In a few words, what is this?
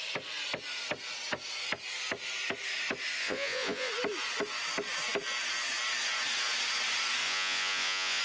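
paint scraper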